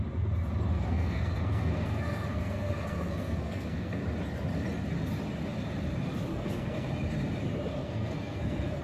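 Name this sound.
freight train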